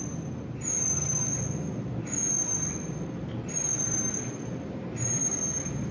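A high, slightly falling mechanical squeal, repeating about every one and a half seconds, over a steady low hum.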